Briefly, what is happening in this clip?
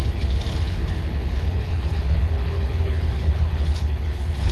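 Scania N230UD double-decker bus heard from the upper deck while under way: a steady low rumble from its five-cylinder 9-litre diesel and the road, with faint whines that slide down in pitch as the speed changes and a few short knocks from the body.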